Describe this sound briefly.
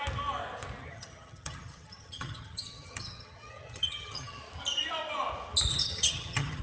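Gymnasium sound of a basketball game: a basketball bouncing on the hardwood floor with low thuds, under scattered voices of spectators and players in a large echoing hall.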